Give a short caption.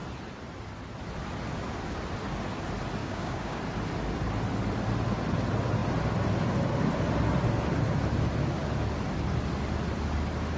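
Steady outdoor rushing noise by a road.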